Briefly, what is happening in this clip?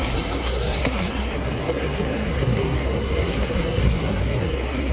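Steady road traffic on a bridge mixed with wind on the handlebar-mounted camera's microphone.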